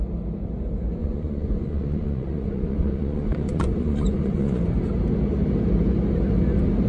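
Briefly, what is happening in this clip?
Cabin noise of an Airbus A320 taxiing: a steady low rumble with an engine hum, slowly growing louder.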